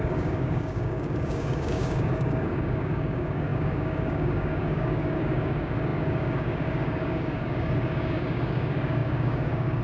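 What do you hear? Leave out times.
Distant diesel freight locomotive engines running with a steady low drone, slowly growing louder as the train approaches.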